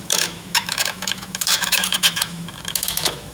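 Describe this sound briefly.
Hand ratchet clicking in short runs as a socket turns a spring adjusting nut in on a Shovelhead clutch pressure plate, setting the plate to height on its stud. Between the runs there are a few single sharp metal clicks.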